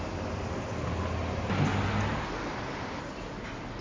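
Street traffic: a steady low road hum, with a vehicle passing and swelling louder about two seconds in.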